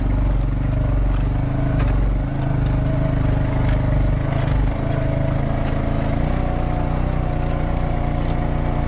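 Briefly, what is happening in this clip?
A motor vehicle's engine running steadily at a constant pace, with scattered knocks and rattles over it.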